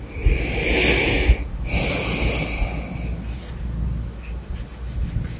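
Soft breathing close to the microphone: two long breaths with a short break between them, followed by a few faint ticks.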